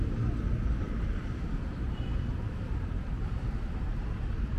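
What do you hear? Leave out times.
Outdoor city ambience: a steady low rumble of road traffic.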